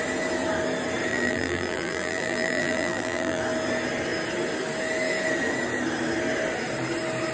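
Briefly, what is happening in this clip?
Shark upright vacuum cleaner running steadily while it is pushed over carpet, its motor holding one steady whine.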